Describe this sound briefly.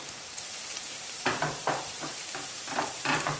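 Vegetables sizzling in a frying pan on a gas hob, a steady hiss, with runs of sharp knocks from a knife chopping onion on a cutting board.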